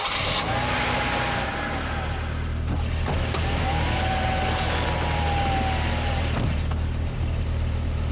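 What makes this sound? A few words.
car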